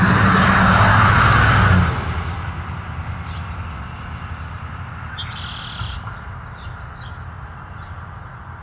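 A low, steady engine hum, like a passing vehicle, cuts off sharply about one and a half seconds in. After it come faint, high bird chirps, with one short high peep a little past the middle.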